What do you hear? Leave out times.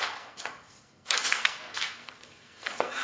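Paper rustling in three bursts as the printed assembly instructions for a flat-pack table are handled and their pages turned.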